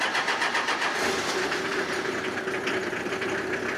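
Truck engine being started with the key: the starter cranks with a rapid even beat, the engine catches a little under one and a half seconds in and settles into a steady idle.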